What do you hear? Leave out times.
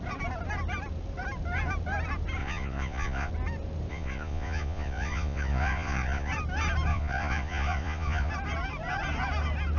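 A large flock of geese calling in flight, a dense chorus of many overlapping honks.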